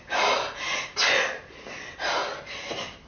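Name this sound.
breathing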